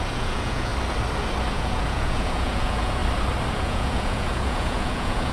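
Steady low rumble of idling semi trucks over a constant hiss of road noise, with no distinct events.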